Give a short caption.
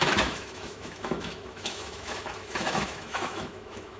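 Rustling and clattering of packaging as items are taken out of a delivery box: a series of irregular handling noises.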